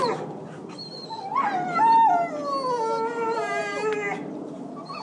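Dog whining and howling in high, wavering cries: one long cry rises about a second in, then slides slowly down in pitch and fades before the end.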